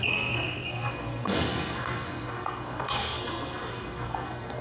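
Table tennis rally: the ball clicks off the paddles and the table about four times, roughly half a second apart, the first click loudest. A high, steady squeal comes near the start, before the first hit.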